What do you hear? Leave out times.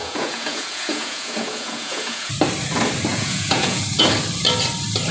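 Chili-shallot-garlic spice paste with lemongrass, galangal and bay leaves sizzling in hot oil in a wok, stir-fried until fragrant.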